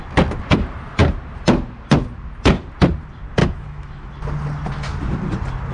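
Plastic cargo-area side trim panel of a 2018 Subaru Impreza being pushed and knocked into place by hand: a run of about eight sharp knocks spread over a few seconds. A low steady hum begins about four seconds in.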